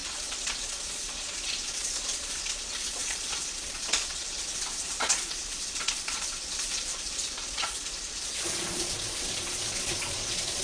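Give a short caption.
Mackerel fillet frying in a pan, sizzling steadily.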